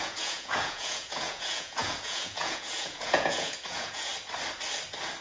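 Hand-operated food chopper worked fast on shredded cabbage coleslaw mix, a quick rasping chop-chop repeated about three times a second.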